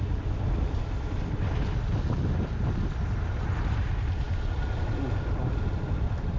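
Steady rumble of wind on the camera microphone while riding a motorcycle, with the vehicle's running noise under it.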